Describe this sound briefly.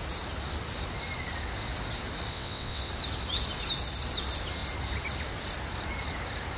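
Tropical rainforest morning ambience.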